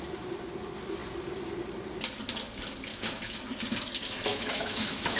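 Kitchen tap running into the sink, starting about two and a half seconds in, over a steady low hum.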